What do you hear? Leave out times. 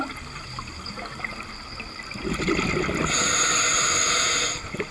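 Scuba diver's regulator underwater.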